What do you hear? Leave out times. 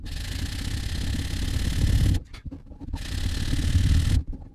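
Sanding sponge block rubbed along hardened polymer repair compound filler in a car's climate-control bezel, sanding the filler down flush with the bezel.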